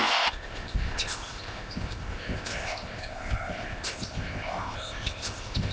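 Basketball arena sound: a loud burst of crowd cheering cuts off abruptly about half a second in. After that comes a steady crowd murmur with scattered ball bounces on the hardwood court.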